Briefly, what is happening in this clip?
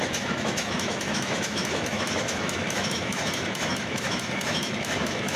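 Old Ruston Hornsby-pattern single-cylinder diesel engine running steadily at speed, turning its big flywheel and flat drive belt to a flour mill, with a fast, even knocking beat.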